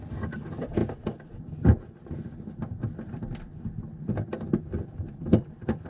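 Irregular clicks, taps and rustling of hands working a cable and plug behind a fibreglass boat dashboard. There are a few sharper knocks, one about one and a half seconds in and two more close together near the end.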